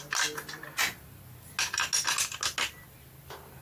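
Light clicks and scrapes of a screwdriver turning small screws into the clear plastic housing of a Dyson DC23 vacuum cleaner head: a few clicks in the first second, then a quicker run of clicks around the middle.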